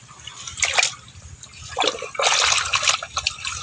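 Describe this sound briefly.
Hands groping and stirring through shallow muddy water, making irregular sloshing, splashing and trickling with short pauses in between.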